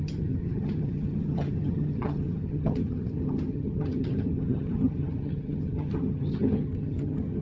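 Moving passenger train heard from inside the carriage: a steady low rumble of the wheels and running gear, with scattered sharp clicks.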